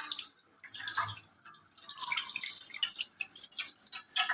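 Milk pouring from a glass jug into a karahi, splashing into the milk already in the pan; the pour is uneven, with a brief lull about a second in.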